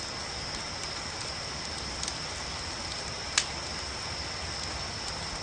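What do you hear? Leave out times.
Mixed night ambience: a steady high trill of crickets over an even hiss of rain.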